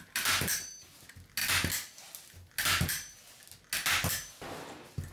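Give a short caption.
Woven fiberglass roving being handled and wrapped around a foam frame.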